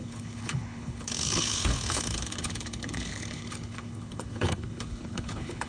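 Keys jangling and clicking in a doorknob lock as it is worked, with scattered small clicks and one sharp knock about two seconds in.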